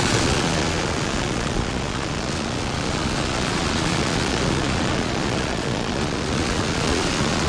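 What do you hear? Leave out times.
Rushing water of a mountain waterfall's cascades.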